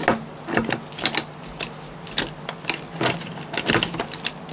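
Sugarcraft modelling tools and paintbrushes clicking and clattering against each other as a hand rummages through them, in quick irregular clicks with a sharper knock near the end.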